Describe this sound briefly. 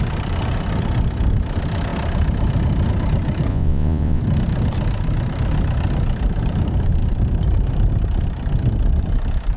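Grey Ferguson TE20 tractor's engine running steadily under load as it pulls a mounted plough through grassland.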